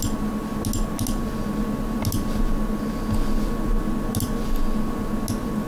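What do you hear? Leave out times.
Computer mouse clicking at irregular intervals, about eighteen sharp clicks with some in quick runs of two or three, over a steady faint electrical hum.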